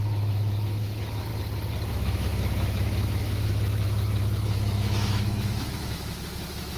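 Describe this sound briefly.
Heavy diesel engine running steadily with a deep hum.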